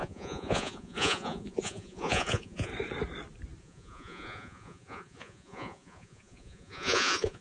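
Footsteps crunching on a dry, gravelly dirt trail, an uneven two or three steps a second, thinning out about halfway through. Near the end there is a brief louder rustle ending in a sharp click.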